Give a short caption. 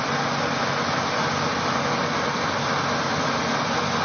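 John Deere 8R tractors' diesel engines running steadily under load, pulling KMC six-row peanut pickers whose machinery runs along with them.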